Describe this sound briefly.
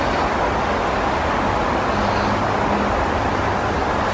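Steady background noise, an even hum and hiss with no distinct events.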